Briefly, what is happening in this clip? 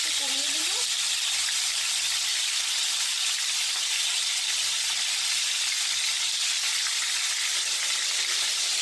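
Curd-marinated chicken leg pieces shallow-frying in hot oil and ghee in a nonstick pan: a loud, steady sizzle as the moisture of the marinade meets the hot fat.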